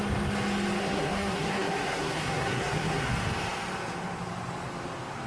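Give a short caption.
John Deere 6068 six-cylinder diesel engine of a John Deere 6615 tractor running steadily.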